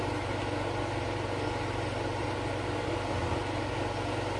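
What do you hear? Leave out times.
Steady low mechanical hum of a running motor, even and unchanging, with a few constant tones in it.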